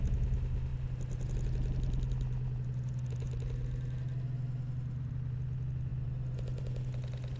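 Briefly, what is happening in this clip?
Rapid rattling and knocking from a GoPro strapped to a running dog's back, jostled with each stride, over a steady low hum.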